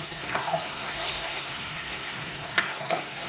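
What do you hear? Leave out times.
Thick dry-fish masala gravy quietly sizzling in a metal kadai while a spatula stirs it, with a few short scrapes of the spatula against the pan. A faint steady hum runs underneath.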